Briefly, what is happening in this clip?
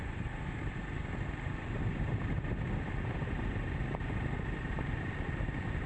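Steady noise of a vehicle travelling along a paved road.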